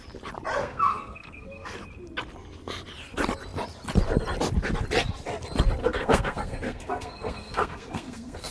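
A large shepherd-type dog panting and scuffling about, with irregular thumps as it jumps up against a person.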